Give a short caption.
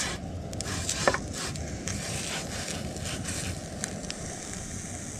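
A trout frying in a non-stick pan on a propane camp stove.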